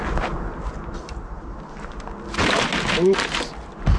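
A giant slingshot of stretched exercise bands let go about two and a half seconds in: a short, sudden rush of noise as the bands spring forward on a botched, whiffed shot. Before it, only a few faint rustles as the bands are held drawn.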